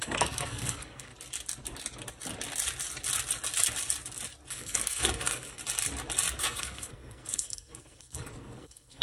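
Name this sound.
plastic packaging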